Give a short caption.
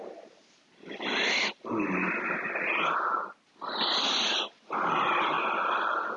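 Slow, audible human breathing during tàijíquán practice.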